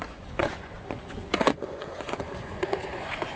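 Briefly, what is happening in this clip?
Skateboard wheels rolling on a concrete skatepark surface, a steady low rumble broken by sharp clacks and knocks of the board.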